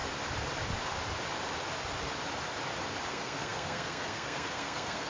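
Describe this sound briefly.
Steady rush of flowing water, an even hiss with no breaks or changes in level.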